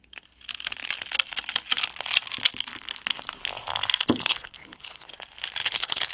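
Crinkling, crackling and tearing as the Oppo Find N's flexible inner display and its rubberized metal mesh backing are ripped and peeled apart by hand, with one sharper snap a little past three and a half seconds in.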